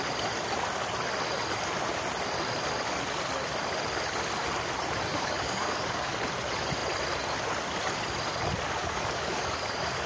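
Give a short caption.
Steady rushing of a shallow stream pouring out of a culvert and over rocks.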